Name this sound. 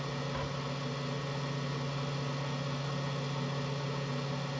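wood lathe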